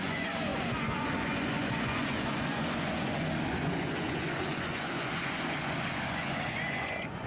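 A pack of motocross bikes' engines running together at a race start, as one dense, steady engine noise.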